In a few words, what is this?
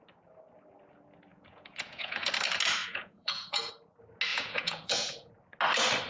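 hand tools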